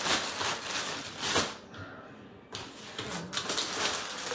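Plastic packaging rustling and crinkling as it is handled, in irregular bursts with a short lull about two seconds in.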